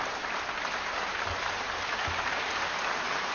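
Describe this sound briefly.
Concert-hall audience applauding.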